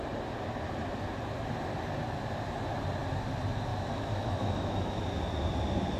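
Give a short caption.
Siemens NF8U Stadtbahn light-rail car arriving at an underground station platform, its wheels rumbling on the rails and growing steadily louder as it approaches and slows.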